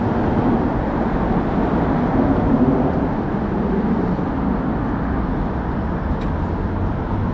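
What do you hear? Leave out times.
City street traffic noise, a steady rumble of road vehicles.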